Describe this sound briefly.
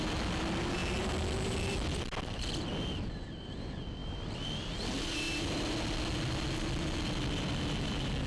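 Onboard audio from a small FPV model aircraft in flight: loud wind rush on the microphone under the propeller motor's hum, which wavers up and down in pitch with the throttle.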